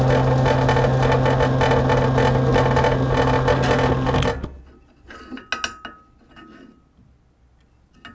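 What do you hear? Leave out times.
Bench drill press running steadily.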